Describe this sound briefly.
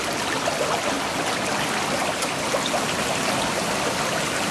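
Steady flowing water, like a trickling stream, with many small splashing ticks.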